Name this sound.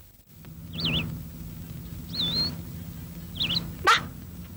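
bird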